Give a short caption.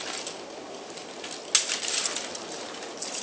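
Twigs and brush crackling and snapping as a person moves through snowy woods.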